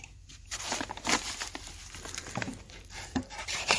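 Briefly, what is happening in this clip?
Crinkling and scraping of hands working a PVC pipe joint over a plastic sheet: the solvent-cement dauber dabbing inside the fitting.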